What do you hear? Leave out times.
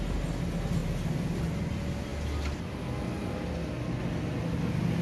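Steady low background rumble.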